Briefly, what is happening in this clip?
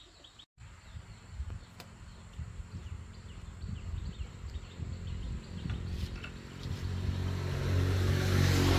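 Birds chirping over quiet rural background.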